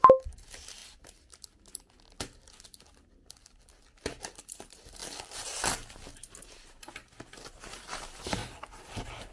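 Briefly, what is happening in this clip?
Cardboard shipping boxes being unpacked by hand: tearing and packing material crinkling and rustling in bursts, with scattered taps and knocks as things are handled.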